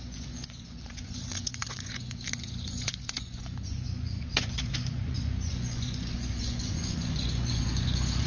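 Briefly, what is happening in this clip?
Clicks and small knocks of a plastic toy train motor unit and an AA battery being handled and snapped into place.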